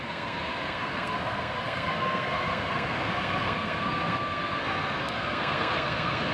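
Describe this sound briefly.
Airbus A330's twin jet engines at high power on the runway.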